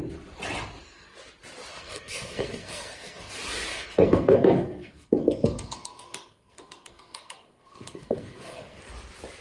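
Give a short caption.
Hands patting and thumping on an artificial-turf floor in play with a small puppy, with scuffling movement and a few short bursts of voice-like sounds.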